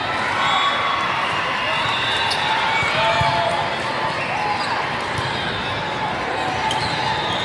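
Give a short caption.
Volleyball hall din: many voices of players and spectators calling out and talking at once, with ball hits and thuds on the court, echoing in a large hall. Short high squeaks, typical of shoes on the court, come through at intervals.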